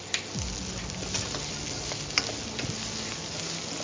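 Sliced onions, garlic and green chillies sizzling in hot oil in a nonstick kadai while being stirred with a plastic spatula, with a steady hiss and a few sharp clicks of the spatula against the pan.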